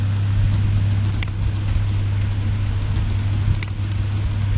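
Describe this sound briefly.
Steady low electrical hum from the recording setup, with a handful of scattered faint clicks from a computer keyboard and mouse as code is edited.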